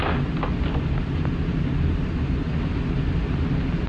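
Steady hiss and low rumble of an old 1953 film soundtrack between lines of dialogue. A brief noisy thump comes right at the start, a few faint clicks follow over the next second and a half, and one more click comes near the end.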